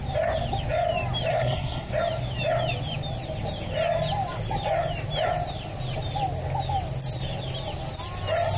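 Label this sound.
chicken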